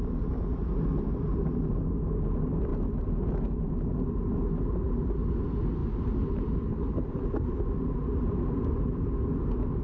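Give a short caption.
Steady low rumble of wind and road noise on a moving camera's microphone, with a faint steady high tone running through it.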